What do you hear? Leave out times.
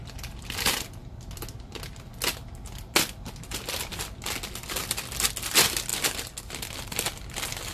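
Thin clear plastic bags crinkling as bagged model-kit runners are pulled from the box and handled, in an irregular run of crackles.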